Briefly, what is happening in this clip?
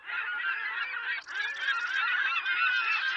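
A flock of birds calling over one another.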